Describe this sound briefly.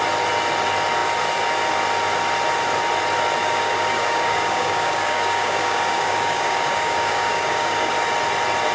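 Steady white noise: an even, unbroken rushing hiss.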